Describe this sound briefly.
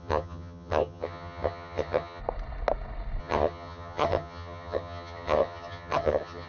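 A car's suspension and cabin knocking and rattling over a potholed road.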